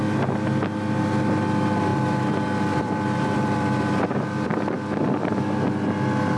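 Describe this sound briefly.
Snowmobile engine running steadily under load as the machine climbs a snowy slope.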